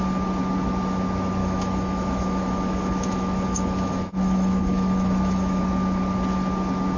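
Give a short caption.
Steady airliner cabin noise: engine and air-system drone with a low hum and a fainter higher tone.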